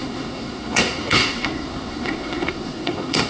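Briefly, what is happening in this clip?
Dashboard toggle switches of a Jaguar E-Type clicking as a cloth is wiped over and around them.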